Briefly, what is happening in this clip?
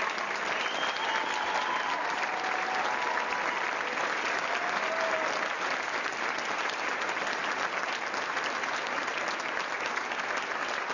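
Audience applauding steadily and densely.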